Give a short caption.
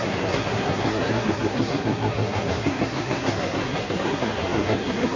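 Train passing close by.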